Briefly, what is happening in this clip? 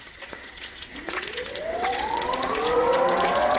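Greenworks 2300 PSI electric pressure washer with the trigger pulled.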